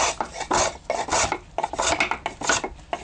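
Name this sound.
hand plane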